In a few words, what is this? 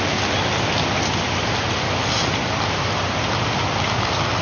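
ambient noise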